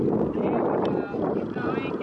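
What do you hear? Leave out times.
Wind buffeting the camera microphone, a low rumble that rises and falls in gusts.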